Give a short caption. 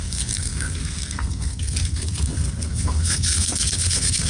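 Dry bark fibres rubbing against each other as they are rolled and twisted between the hands into cordage.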